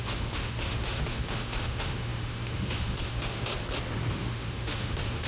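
A paint brush laden with oil paint stroking and dabbing on a canvas: an irregular run of short, scratchy strokes, over a steady low hum.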